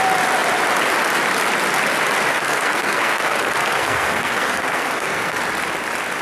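Concert hall audience applauding steadily in dense, even clapping that slowly fades out near the end.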